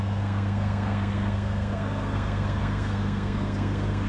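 A steady low machine hum at one unchanging pitch, with a fainter hum an octave above it.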